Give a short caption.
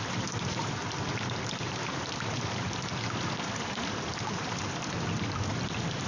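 Steady rain, an even hiss dotted with many small drop ticks.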